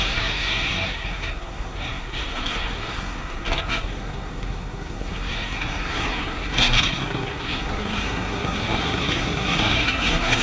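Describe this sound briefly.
Wind rushing over the microphone of a camera on a moving motorcycle, with the motorcycle's engine running steadily at road speed underneath.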